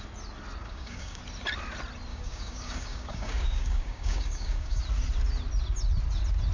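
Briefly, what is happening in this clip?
Wind buffeting the microphone in a low, uneven rumble, with small birds chirping and singing throughout.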